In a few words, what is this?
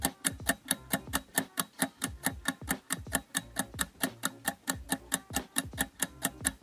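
ticking sound effect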